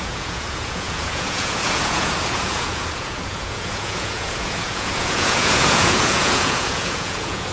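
Ocean surf washing against the shore, one wave surging up to a peak about six seconds in and then subsiding, with wind rumbling on the microphone.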